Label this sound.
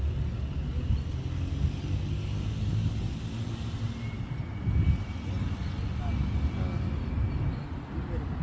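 traffic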